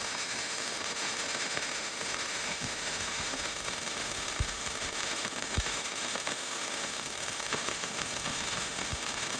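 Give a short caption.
Flux-core MIG welding arc from a YesWelder MIG-205DS Pro, laying a continuous bead on 1/8-inch steel plate with 0.030 flux-core wire.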